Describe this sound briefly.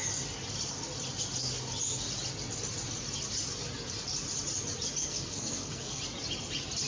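A flock of rosy starlings chattering in a tree: a dense, continuous high chatter of many overlapping calls, with a few lower falling calls standing out now and then.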